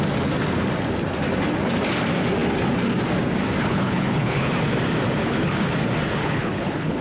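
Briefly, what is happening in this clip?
Ultra Twister roller coaster train running along its steel pipe track.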